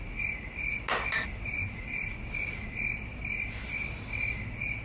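A cricket chirping steadily and evenly, about two and a half chirps a second, with two sharp clicks close together about a second in.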